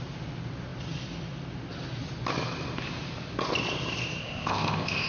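Tennis ball struck by rackets in a doubles point on an indoor hard court: a serve about two and a half seconds in, then a few sharp hits and bounces. Short high sneaker squeaks on the court follow some of the hits, over a steady low hum in a large hall.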